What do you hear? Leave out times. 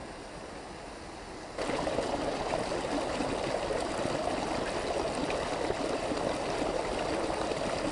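Mountain stream rushing and splashing over rocks.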